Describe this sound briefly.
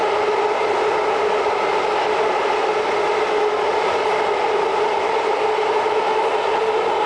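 SMRT C151 metro train running between stations, heard inside the passenger car.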